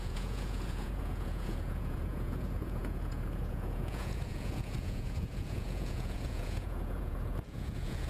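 A fishing boat's engine runs with a steady low hum under heavy wind buffeting on the microphone and rushing water. The sound drops out briefly near the end.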